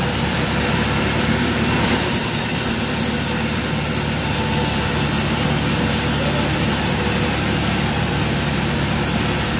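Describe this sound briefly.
Sawmill band saw running and cutting through a teak log, a steady loud noise.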